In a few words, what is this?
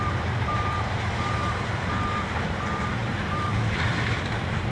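backup alarm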